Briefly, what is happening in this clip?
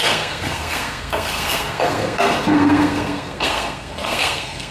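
Metal straightedge dragged and scraped across a bed of dry sand-cement mortar to level it: uneven gritty scraping strokes, with a few sharp knocks among them.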